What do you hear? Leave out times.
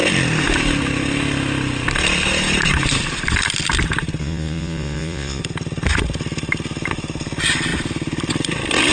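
Kawasaki KX450F single-cylinder four-stroke motocross engine running, its revs rising and falling with the throttle.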